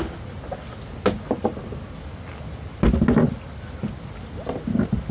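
Irregular knocks and clattering of hard objects being handled, a few scattered strikes and then a dense rattling cluster about three seconds in, the loudest moment, followed by more knocks.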